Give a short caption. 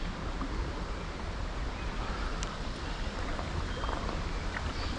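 Steady rush of the small canal's flowing water, with a couple of faint clicks.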